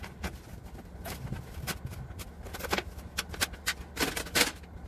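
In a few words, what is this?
metal grille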